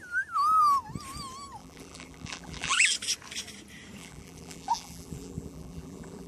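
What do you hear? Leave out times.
A Staffordshire bull terrier whining in high, sliding, wavering tones.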